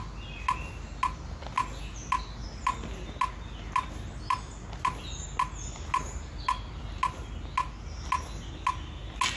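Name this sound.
metronome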